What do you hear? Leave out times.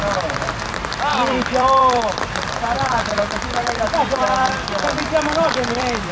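Football players shouting over one another on the pitch during an attack on goal.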